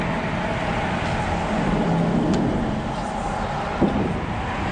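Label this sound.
traffic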